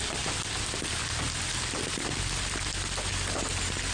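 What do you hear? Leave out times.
Steady rain falling on a wet asphalt road, with many separate drop hits over an even hiss and a low rumble underneath.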